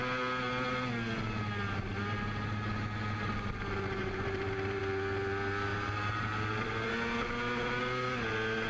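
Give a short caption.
Honda race motorcycle's engine at race pace, filmed onboard.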